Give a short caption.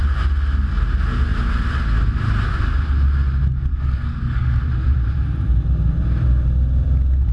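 Competition car's engine running steadily at low revs as the car slows off the track and drives at low speed.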